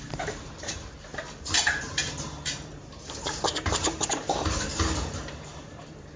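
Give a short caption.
A young monkey on a leash chain clambering over a wire cage and sink.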